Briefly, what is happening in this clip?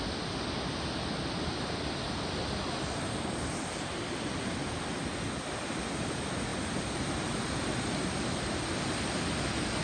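Steady rushing of a large waterfall, the Lower Falls of the Yellowstone River, a constant heavy wash of falling water with no pauses.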